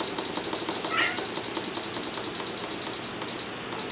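Instant Pot Duo Nova electric pressure cooker beeping in a fast, unbroken run as its button is held to scroll the pressure-cook time down to 6 minutes. The run ends with two short single beeps about four seconds in.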